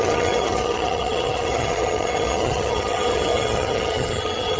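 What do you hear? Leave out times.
Cordless stick vacuum's motor spinning up to a steady high whine over the rush of suction.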